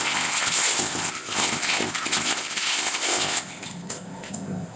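Clear plastic packaging crinkling and crackling as it is pulled open by hand, stopping suddenly about three and a half seconds in; after that only faint rustling of the fabric being handled.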